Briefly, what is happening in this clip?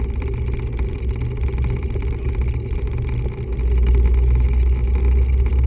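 1974 Cessna 172's four-cylinder piston engine running steadily, heard from inside the cabin as a loud, low rumble.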